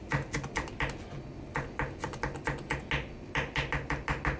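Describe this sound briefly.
A kitchen knife rapidly chopping a garlic clove on a plastic cutting mat.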